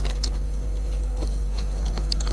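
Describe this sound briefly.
Close-miked chewing and biting of a hand-eaten meal of rice, dal and jackfruit curry.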